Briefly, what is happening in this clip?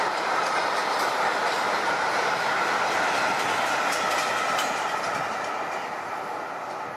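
Electric freight train of container wagons passing at speed.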